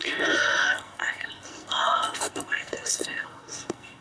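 A woman whispering close to the microphone, in short breathy phrases with a few sharp clicks between them.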